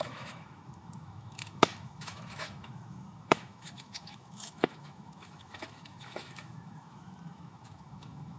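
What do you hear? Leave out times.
Knife cutting a raw potato into chunks in the hand over tin foil.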